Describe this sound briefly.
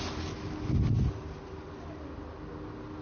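Silk saree fabric rustling as it is unfolded and spread out on a table.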